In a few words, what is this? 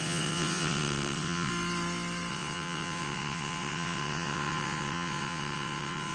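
brushcutter engine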